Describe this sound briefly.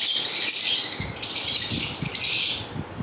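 Fischer's lovebirds chattering.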